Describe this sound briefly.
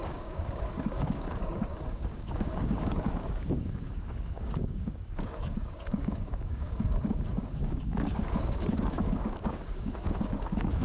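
Mountain bike riding down a rough dirt trail: tyres on dirt and stones, with a constant irregular rattle and knocking from the bike over bumps.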